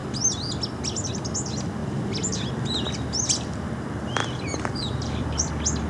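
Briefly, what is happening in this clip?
Male bull-headed shrike calling.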